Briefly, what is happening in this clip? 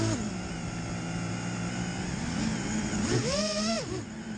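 Racing quadcopter's brushless motors and propellers, heard from the onboard camera.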